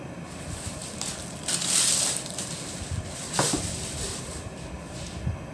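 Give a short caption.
Kitchen handling noises while measuring out sour cream: a few light knocks and clicks of a spoon, a measuring cup and a plastic tub.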